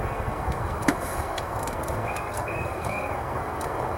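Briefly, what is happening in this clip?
Steady wind rumble on the microphone, with a few light clicks and knocks as an ignition coil is handled and refitted into its spark-plug well.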